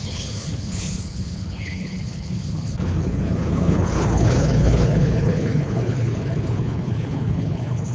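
A motor vehicle passing by: a low rumble that swells about three seconds in, peaks near the middle, then eases back to a steady low rumble.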